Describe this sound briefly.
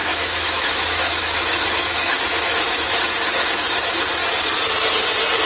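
Spirit box sweeping through radio stations, giving a steady hiss of static with no clear words coming through.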